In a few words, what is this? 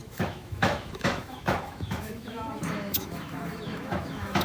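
monkey suckling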